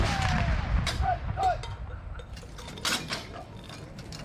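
Echo of an M5 3-inch gun's blank salute round dying away, with short shouted gun-crew commands. A sharp metal clank comes about three seconds in, then lighter clicks and knocks of the gun being worked.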